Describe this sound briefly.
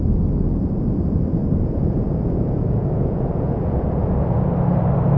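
Steady low rumbling drone.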